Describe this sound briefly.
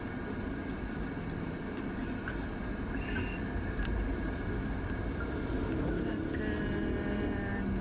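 Steady engine and road rumble inside the cabin of a moving car.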